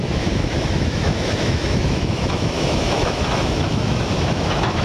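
Waves breaking and whitewater washing toward the beach, heard under steady wind buffeting the microphone.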